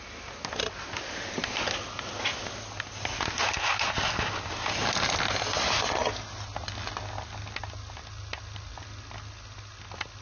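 Rustling and clicking handling noise, busiest for the first six seconds, then dying down to a few faint ticks, over a low steady hum. It comes from hands and camera moving against carpet and wiring in a car footwell.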